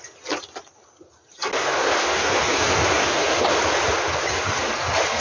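Steady wash of sea waves and wind at a breakwater, starting abruptly about one and a half seconds in after a quieter stretch with a couple of faint knocks; a single sharp click about three and a half seconds in.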